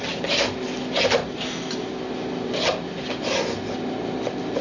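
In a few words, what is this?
hand plane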